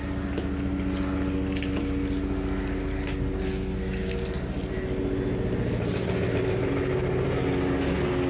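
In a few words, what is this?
eating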